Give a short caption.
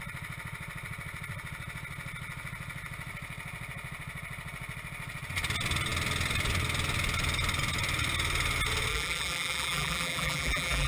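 Racing kart engine heard from the kart's onboard camera.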